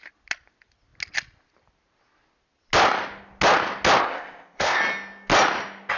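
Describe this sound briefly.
A few light clicks as a Glock 17A Gen 4 9mm pistol is readied.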